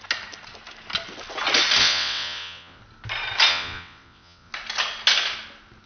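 Rigid inflatable boat crossing choppy water: three loud rushes of water spray, about one and a half, three and a half and five seconds in, with sharp knocks between them.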